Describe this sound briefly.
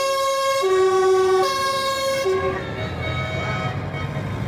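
Lit-up tractors passing with their engines running, and horns sounding over them.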